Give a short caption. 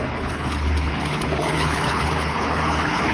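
Domestic pigeon cooing.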